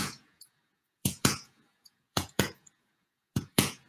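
Sharp finger snaps, mostly in quick pairs. A single snap comes first, then three pairs about a second apart.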